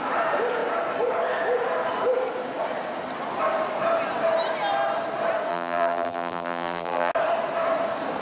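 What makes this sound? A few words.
dog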